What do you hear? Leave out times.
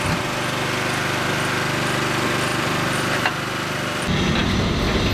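Heavy diesel engine idling steadily.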